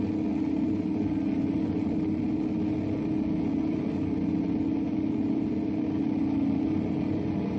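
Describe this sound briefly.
Electric guitar sound transformed through a double set of effects pedals into a dense, steady, noisy drone centred low in pitch, holding without breaks.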